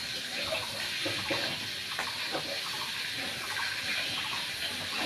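Steady hiss with faint scattered crackles from cooking at a clay stove fed with dry leaves.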